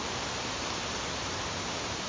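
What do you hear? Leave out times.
Steady rush of a waterfall and river: an even, unbroken roar of falling and running water.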